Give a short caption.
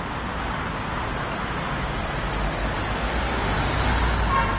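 City street traffic: a steady low engine rumble of passing cars and other vehicles, swelling several times as vehicles go by.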